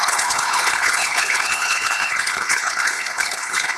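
A large audience applauding, a dense steady patter of many hands clapping, with a brief whistle about a second in.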